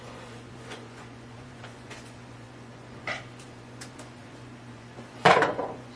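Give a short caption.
Kitchen utensils and dishes being handled.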